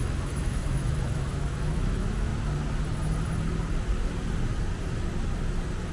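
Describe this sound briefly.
Steady low rumble of city street traffic.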